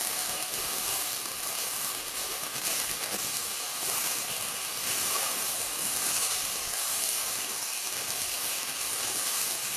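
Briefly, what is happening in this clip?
Woodworking shop machinery running steadily: a constant motor-driven din with a bright hiss and a few faint steady tones, with small dips and surges in level.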